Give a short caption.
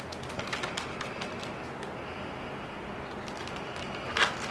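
Hands handling a reed basket rim with small clicks and rustles.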